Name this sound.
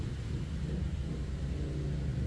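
car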